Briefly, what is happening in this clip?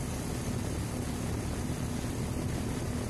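Outdoor condensing unit of a 2016 Goodman 5-ton air conditioner starting up. A steady hum.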